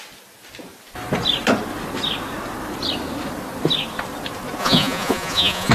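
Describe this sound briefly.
Suzuki car door opened with a sharp click.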